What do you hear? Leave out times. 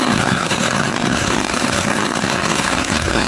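Welding arc laying a weld bead, fusing a steel leg onto the steel pipe body of a wood stove.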